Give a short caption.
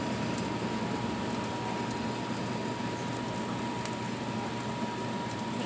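Food frying in two pans on the stove, a steady hum and hiss with a faint constant whine.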